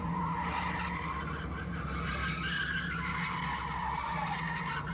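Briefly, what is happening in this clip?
Cars doing burnouts and donuts: engines held at high revs with a wavering note while the rear tyres spin and squeal.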